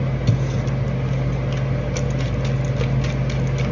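A deck of tarot cards being shuffled and handled, giving faint scattered clicks and snaps over a steady low hum in the room.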